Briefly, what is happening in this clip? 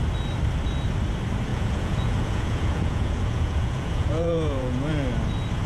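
Steady low rumble of idling diesel truck engines at a fuel island.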